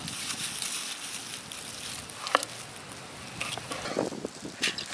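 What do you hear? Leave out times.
Kitchen knife chopping a green capsicum on a wooden cutting board.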